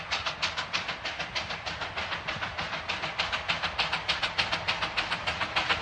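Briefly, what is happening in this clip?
WW&F No. 9, a two-foot-gauge 0-4-4T Forney steam locomotive, working a train with rapid, even exhaust chuffs, growing steadily louder as it approaches.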